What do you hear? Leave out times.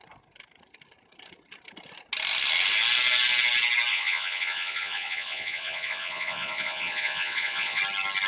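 Hope Pro 2 Evo rear hub freewheeling: its pawls click so fast that they make a loud buzz. After a few faint clicks.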